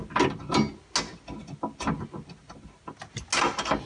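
Socket ratchet clicking in irregular short strokes as a bolt on the door-glass adjustment is worked, with the loudest clicks near the end.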